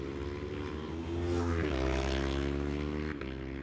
Jacksons Ln, Scarborough, UK - Gold Cup 2020 ...
Gold Cup 2020 ... new comers practice and twins practice ... Memorial Out ... Olympus LS14 integral mics ...